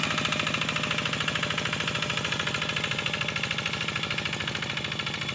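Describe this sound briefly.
Diesel engine of a two-wheel walk-behind hand tractor running steadily under load while it pulls a harrow through a flooded rice paddy.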